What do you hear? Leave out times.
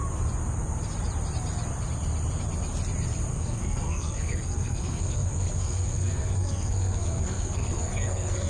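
Outdoor field ambience: a steady high-pitched insect drone with a few bird calls over a low rumble. Occasional soft clicks and a few slow, faint gliding tones come through.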